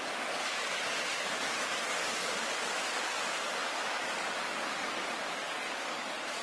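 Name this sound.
ocean waves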